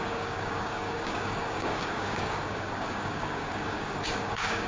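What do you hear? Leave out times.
Light plastic clicks and knocks as small lidded tubs and a cardboard box are set into a toy plastic shopping cart.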